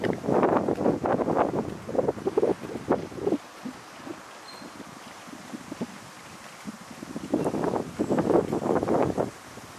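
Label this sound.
wind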